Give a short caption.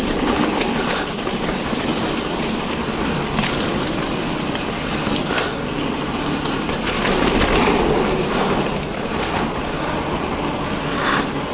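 Mountain bike rolling along a wet dirt singletrack.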